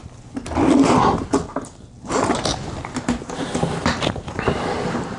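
A tape measure and a fabric tool tote being handled: scattered clicks and rustling, with short rubbing bursts about a second in and again around three seconds.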